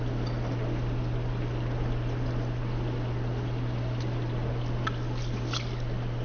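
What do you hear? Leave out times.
Rice being washed in a glass measuring cup at a kitchen sink: cloudy rinse water is poured off and swished, with small splashes and clinks.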